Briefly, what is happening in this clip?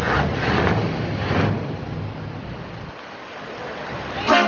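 Heavy vehicle engine noise cutting in loud and rough.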